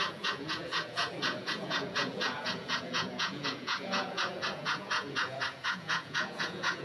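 Sound-equipped model steam locomotive chuffing steadily at about four chuffs a second as it runs slowly, over a low murmur of background chatter.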